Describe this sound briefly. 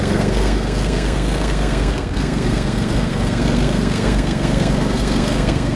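Off-road go-kart buggy's small engine running steadily.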